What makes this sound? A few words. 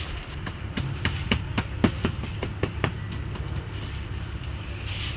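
seeds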